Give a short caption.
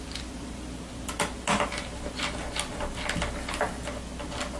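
Small scattered clicks and taps of tiny screws and a screwdriver against a laptop's metal hard-drive carrier as its mounting screws are fitted.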